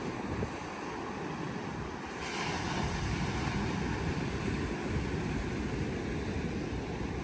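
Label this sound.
ocean surf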